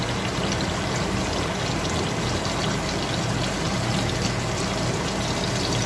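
Neyyappam, a sweet rice-batter fritter, deep-frying in hot oil, with a steady sizzle and bubbling and fine crackles.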